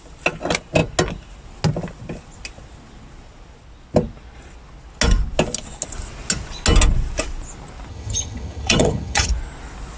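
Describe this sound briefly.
Irregular metallic clicks and knocks of a hand tool working on a Toyota RAV4's parking brake lever assembly while the parking brake cable is being removed.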